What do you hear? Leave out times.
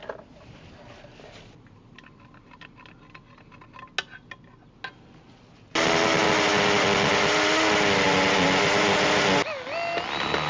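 Corded electric drill boring into a brick wall.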